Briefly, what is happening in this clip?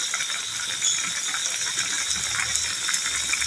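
Broth simmering in a wok: a steady soft bubbling hiss with small scattered crackles.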